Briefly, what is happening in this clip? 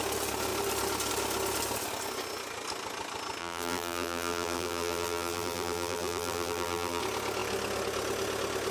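Valmet 86 ID tractor's diesel engine running steadily with a knocking clatter while the tractor pushes through brush with its front blade.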